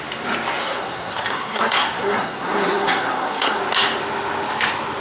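Hands working the battery compartment of a plastic toy rifle: a few sharp plastic clicks, about two seconds apart, over soft handling rattles as AA batteries are fitted.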